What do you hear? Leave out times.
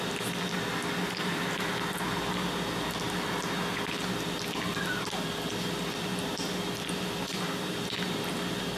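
Kitten eating wet food from a bowl.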